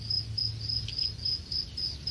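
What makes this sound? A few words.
cricket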